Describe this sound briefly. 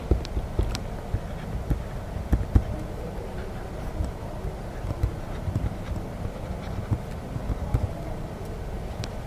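Pen stylus tapping and scraping on a graphics tablet during handwriting, heard as scattered light clicks and knocks over steady background noise.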